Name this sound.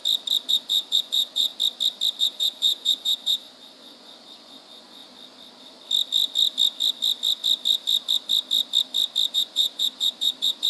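cricket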